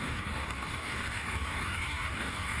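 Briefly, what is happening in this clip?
Skydivers' freefall airstream blowing across a helmet-mounted camera's microphone: a loud, steady wind rush that starts suddenly as the jumpers leave the aircraft door.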